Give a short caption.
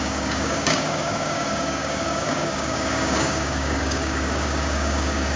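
Caterpillar 305.5E2 mini excavator working: its diesel engine runs with a steady low hum under digging load while the bucket cuts into a dirt bank, with occasional sharp knocks and clanks from the bucket and arm.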